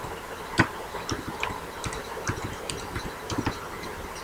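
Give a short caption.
Computer keyboard typing: irregular keystroke clicks over a steady low background hiss.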